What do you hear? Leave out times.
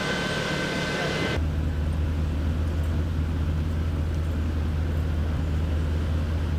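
Engine running steadily at idle.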